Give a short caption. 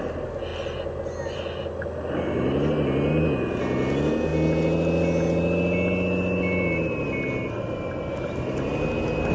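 JZModel Liebherr 580 radio-controlled hydraulic wheel loader at work.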